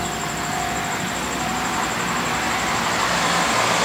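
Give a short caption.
Noise of an approaching vehicle: a steady low rumble and hiss that grows gradually louder.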